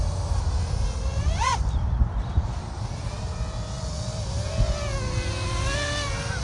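Small 3-inch acro FPV quadcopter, 1105 6000 kV brushless motors on a 3S battery, whining as it flies, the pitch rising and falling with throttle. A sharp punch of throttle sends the pitch up and back down about one and a half seconds in, and it swells again about six seconds in.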